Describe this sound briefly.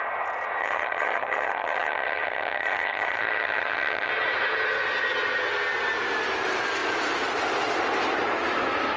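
A large jet airliner passing close by.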